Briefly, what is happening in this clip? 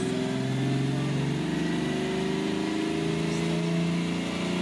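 Ford Mustang engine at full throttle on a chassis dynamometer, its pitch climbing slowly through one long pull.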